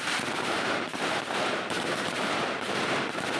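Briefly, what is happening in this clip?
A row of small boxed consumer fireworks firing together on the pavement: a dense, continuous barrage of crackling and popping that begins abruptly and keeps up without a break.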